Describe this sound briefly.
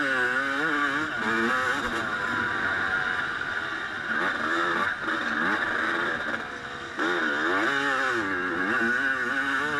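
1989 Honda CR250's single-cylinder two-stroke engine revving hard under a rider, its pitch rising and falling again and again with the throttle.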